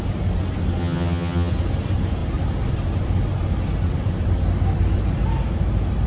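Steady low engine rumble on a roll-on/roll-off ferry's vehicle deck, heard from inside a car's cabin; it cuts off abruptly near the end.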